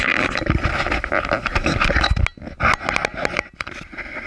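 Camera handling noise: the camera scraping and bumping against the glass panels and metal railing, a dense rustle of rubbing and clicks that gives way about three seconds in to a quick run of sharp knocks before it fades.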